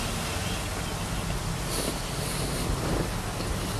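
Steady low rumble and hiss of background noise inside a parked car, with a few faint mouth and chewing sounds from eating a grilled chicken sandwich.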